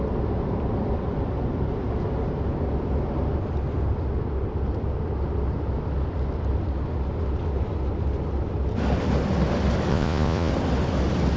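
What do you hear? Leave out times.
Container ship passing close: a steady low engine drone under the rush of its bow wave through the water, growing gradually louder as the ship comes level.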